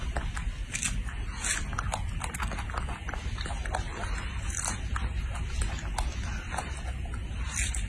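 Baby macaque chewing and smacking on strawberries: a quick run of small mouth clicks and smacks, a few louder than the rest.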